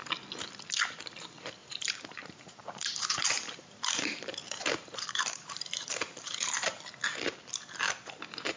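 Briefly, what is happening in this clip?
Close-miked eating: biting and chewing a toasted sub roll and crunchy potato chips.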